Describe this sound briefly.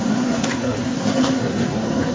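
Brother DCP-L2540DW laser multifunction printer making a copy.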